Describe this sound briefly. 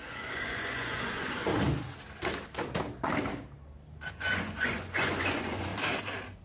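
Savage XL Flux electric RC monster truck being driven hard: its motor running and tyres scrabbling, broken by repeated knocks and thuds from jumps, landings and tumbles.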